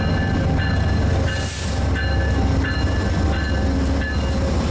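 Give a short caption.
GE P42DC diesel locomotive running steadily.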